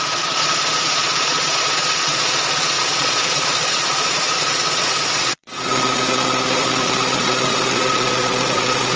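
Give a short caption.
Stainless-steel pepper grinding mill running steadily while grinding peppercorns fed from its hopper, a loud continuous whirring hum.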